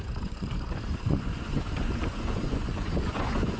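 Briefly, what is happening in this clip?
Mountain bike riding a rough dirt trail: tyres rumbling and the bike rattling and knocking over the ground, growing louder as speed builds, with wind on the microphone.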